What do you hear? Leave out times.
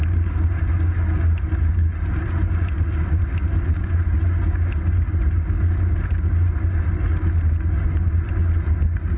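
Steady low rumble of wind buffeting and road vibration picked up by a seat-post-mounted GoPro Hero 2 on a moving bicycle.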